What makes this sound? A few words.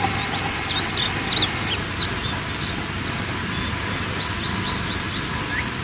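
insect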